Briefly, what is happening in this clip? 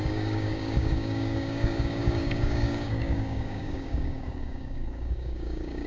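ATV quad engine running under way. Its pitch climbs slowly as it pulls and drops back several times, over a heavy low rumble.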